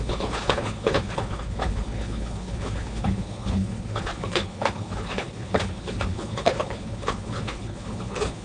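Trading card hobby boxes being unwrapped and opened by hand: plastic shrink-wrap crinkling and a cardboard lid and packaging handled, giving a string of irregular light clicks and rustles.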